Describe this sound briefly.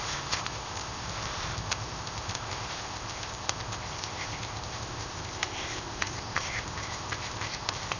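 A wooden spatula stirring and scraping liquid in a frying pan.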